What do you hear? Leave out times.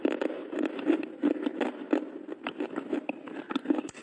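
Close-up chewing: a person biting and chewing food near the microphone, with a steady run of small crunching, crackling and wet mouth clicks.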